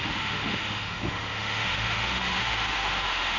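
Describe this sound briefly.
Peugeot 205 Mi16's 16-valve four-cylinder engine idling steadily on a rolling road.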